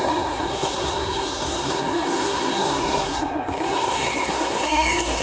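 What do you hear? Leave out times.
Electric hydraulic pump and drive motors of a 1/14-scale RC Komatsu WA470 wheel loader whining, the pitch rising and falling with load, as its box plow pushes and scrapes through snow.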